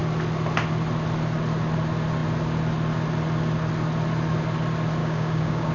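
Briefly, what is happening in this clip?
Microwave oven running: a steady hum from its transformer and cooling fan.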